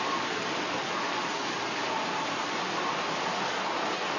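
Steady rushing of running water in the market's live-fish tanks, with faint voices of people in the market beneath it.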